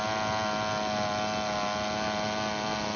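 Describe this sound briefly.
Stihl 070 two-stroke chainsaw running at full throttle, ripping lengthwise along a log.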